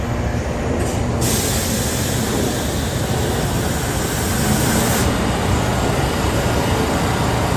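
New York City subway 4 train running on the track: a steady rumble of wheels and motors, with a high hiss that cuts in about a second in and stops sharply about four seconds later.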